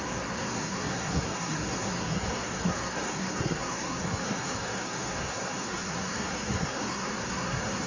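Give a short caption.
Steady machine hum and hiss, like an electric fan running.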